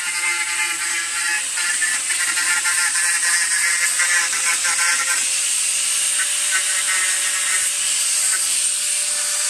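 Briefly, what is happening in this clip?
Electric angle grinder running continuously, its abrasive disc grinding rust off a small steel anvil and vise: a steady motor whine over a loud grinding hiss.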